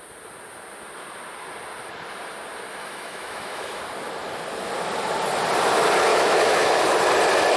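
Locomotive-hauled InterCity train with a HellasSprinter class 120 electric locomotive approaching and passing close below. Its rush of wheels on rails grows steadily louder and is loudest from about five and a half seconds in, as the coaches go by.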